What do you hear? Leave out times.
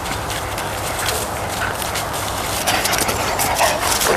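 Dogs running on grass.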